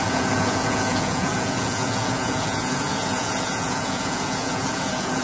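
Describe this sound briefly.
Crankshaft grinding machine running, its grinding wheel turning against a Swift crankshaft journal under a flowing stream of coolant.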